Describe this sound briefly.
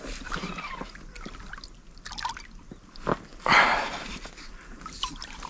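Hooked bass splashing and thrashing at the water surface while it is played on the line, in several separate bursts.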